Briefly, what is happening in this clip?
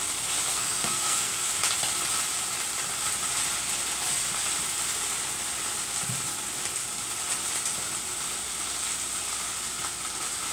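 Corned beef hash sizzling as it fries in a skillet, a steady hiss, while it is stirred with a wooden spoon that scrapes the pan and knocks against it now and then.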